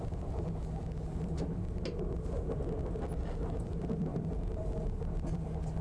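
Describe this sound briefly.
Running sound inside an Odakyu 60000 series MSE Romancecar motor car, which has a Toshiba IGBT-VVVF drive and totally enclosed traction motors. The train runs at a steady speed: a constant rumble of wheels on rail under a steady hum, with a few faint clicks.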